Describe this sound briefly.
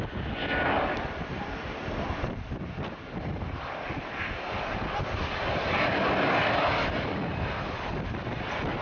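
Airbus A330-200 airliner climbing out after takeoff, its twin turbofan engines at takeoff power: a loud, continuous jet engine rumble that wavers and crackles throughout.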